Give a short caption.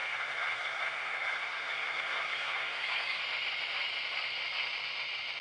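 HOm-scale model railcar running along the track close by: a steady mechanical running noise of its motor and wheels on the rails.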